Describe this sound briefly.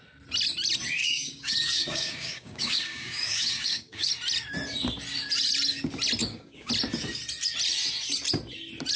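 Many small caged birds chirping and twittering, rapid high calls overlapping almost without a break.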